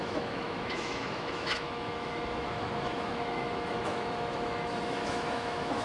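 Steady assembly-shop machinery noise with a faint constant hum and a few sharp metallic clicks, the loudest about one and a half seconds in.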